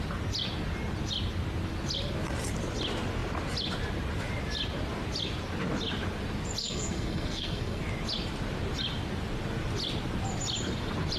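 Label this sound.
bird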